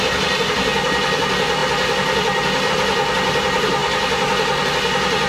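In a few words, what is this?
car engine starter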